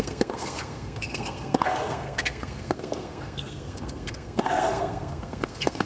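Tennis rally on a hard court: a series of sharp racket-on-ball hits and bounces every second or so, with a short grunt from a player on a shot about one and a half seconds in and again about four and a half seconds in, over a steady low stadium hum.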